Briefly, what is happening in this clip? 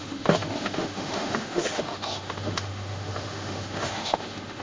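Sewer inspection camera's push cable being pulled back by hand through the drain line: irregular light clicks and scuffs over a steady low hum.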